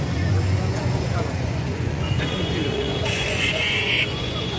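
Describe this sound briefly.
Busy street traffic with motor vehicles honking.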